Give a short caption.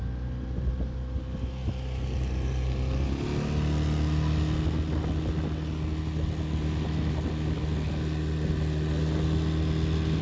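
Small Mercury outboard motor driving a jon boat at speed, a steady engine drone with water rushing past the hull.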